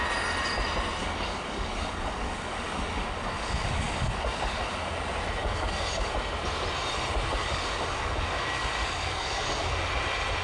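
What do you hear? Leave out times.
A diesel railcar running past at a distance.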